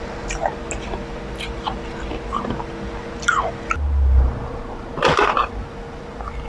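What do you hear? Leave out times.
Refrozen blended ice crunching between teeth as it is bitten and chewed, close to the microphone: irregular crunches.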